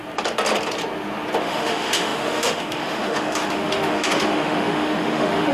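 Tape-handling machinery: a steady machine hum with scattered sharp clicks and knocks from a tape reel being handled and from videotape recorder buttons being pressed.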